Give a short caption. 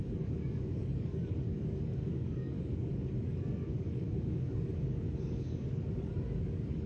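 Steady cabin noise inside an Airbus A220-300 airliner: a loud, even low rumble from its Pratt & Whitney PW1500G geared turbofan engines and the air rushing past the fuselage.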